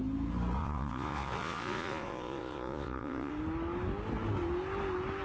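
Sports car engine revving hard as the car accelerates away, its pitch climbing for about two seconds, dipping briefly about three seconds in, then rising again.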